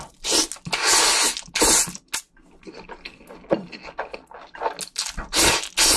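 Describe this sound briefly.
Close-miked slurping and wet chewing of spicy stir-fried ramen noodles, with several long loud slurps and smaller smacking clicks between them.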